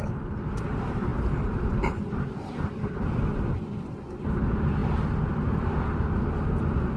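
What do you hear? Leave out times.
Car interior noise while driving: a steady low engine and road rumble.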